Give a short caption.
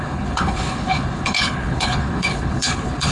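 Metal spoon knocking against a plastic container while scraping out a thick topping.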